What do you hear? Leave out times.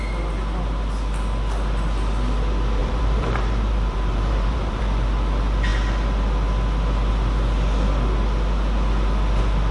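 Table tennis ball knocked back and forth between bats and table.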